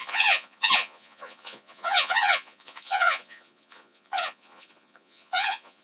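About six short, high-pitched squeaky whines, each with a bending pitch, coming at irregular intervals.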